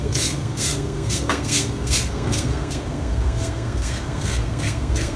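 Mühle R41 double-edge safety razor scraping stubble off a lathered scalp in short, quick strokes, about two or three a second.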